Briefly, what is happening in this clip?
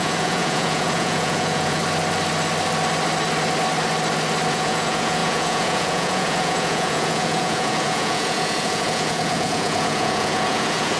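Antique two-stroke engine running steadily on a makeshift, non-adjustable replacement carburetor.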